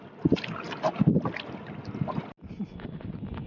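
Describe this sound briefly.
Wind buffeting the microphone over water lapping around a rowboat.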